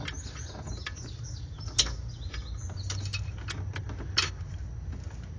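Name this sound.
hand tool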